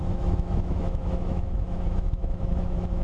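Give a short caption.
BMW E30 race car's engine heard from inside the cabin at racing speed, over road and wind noise.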